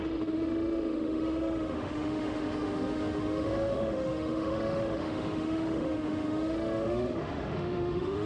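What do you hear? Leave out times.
Snowmobile engine running under way, its pitch rising and falling with the throttle.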